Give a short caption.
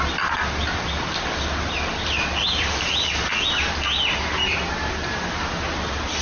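Dishes clinking a few times in quick succession.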